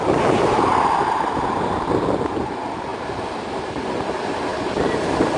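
Wind buffeting the microphone over street noise, with an electric tram approaching on its rails and passing close near the end.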